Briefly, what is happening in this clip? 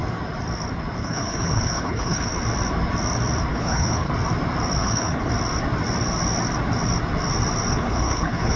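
Crickets chirping.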